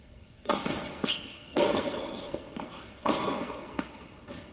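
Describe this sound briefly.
Tennis rally on an indoor court.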